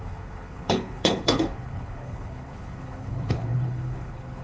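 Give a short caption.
Kitchenware clinking and knocking.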